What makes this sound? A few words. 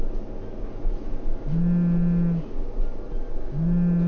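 mobile phone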